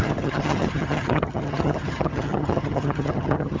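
Wind buffeting the microphone: an uneven, gusty rumbling noise.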